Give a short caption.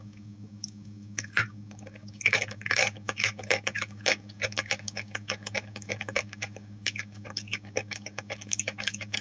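Close-up eating sounds: a person chewing and working a soft, sticky paste in the mouth.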